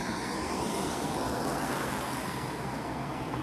Soundscapes > Urban
voice 9 14-11-2025 car
Car, CarInTampere, vehicle